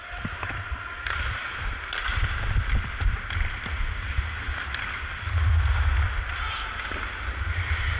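Wind buffeting the microphone of a worn action camera while the wearer skates, a fluctuating low rumble, over the scrape of ice-hockey skate blades on the ice. A few sharp clicks of sticks or puck cut through.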